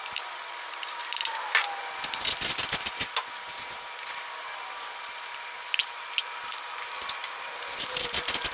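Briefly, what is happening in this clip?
Scattered sharp clicks and light metallic taps of hand tools at work on an LS V8 short block, as a wrench on the crankshaft snout is used to turn the crank. The taps come in short clusters, with a faint steady tone underneath.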